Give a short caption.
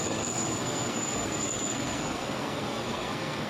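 G-scale model freight train rolling along its track, a steady rolling noise.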